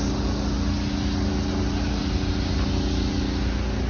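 Steady mechanical hum at a constant pitch over a low rumble, with no change through the whole stretch.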